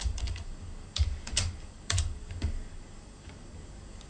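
Computer keyboard keystrokes: about seven separate key presses over the first three seconds, typing a short command and pressing Enter, then quiet.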